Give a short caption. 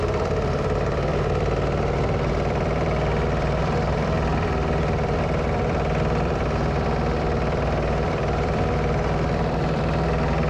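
Lanz Alldog A 1806's two-cylinder diesel engine pulling the tractor along.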